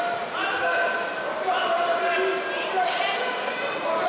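Several voices calling and shouting over one another, echoing in a large sports hall, with held, drawn-out calls among them.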